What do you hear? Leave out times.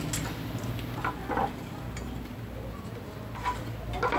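Cut wooden speaker-box panels being handled, shuffled and set down on a concrete floor: a scatter of knocks and clatters.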